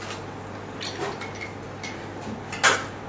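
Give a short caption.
Hinged hand-held citrus squeezer pressing citrus juice into a mixing glass, with scattered clinks and knocks of metal bar tools against glass.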